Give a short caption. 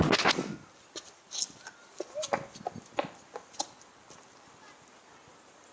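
Handheld camera being set down on tarmac.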